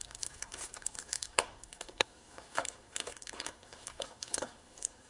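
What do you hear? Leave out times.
Amber insulating tape being pulled off its roll and torn, with plastic crinkling, in irregular spurts.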